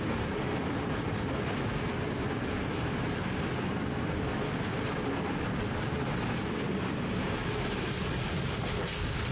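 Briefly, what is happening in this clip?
Loaded freight wagons rolling past close by: a steady rumble of steel wheels on the rails with a dense clickety-clack of the wheelsets.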